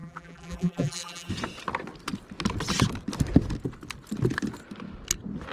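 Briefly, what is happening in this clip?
Irregular knocks, clicks and a few short hissing rushes of water and gear on a sit-on-top fishing kayak while a hooked fish is being fought and reeled in.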